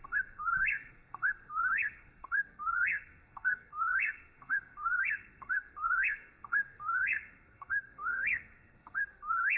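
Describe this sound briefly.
Eastern whip-poor-will singing its name, the whistled three-part 'whip-poor-will' phrase with a sharply rising last note, repeated over and over without a break.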